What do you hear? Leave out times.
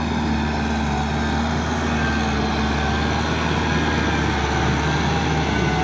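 Kubota tractor's diesel engine pulling a disc plough.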